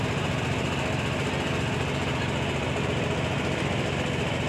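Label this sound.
boat engine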